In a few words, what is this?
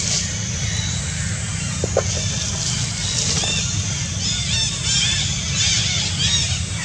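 animal calls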